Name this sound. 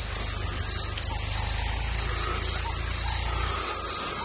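insects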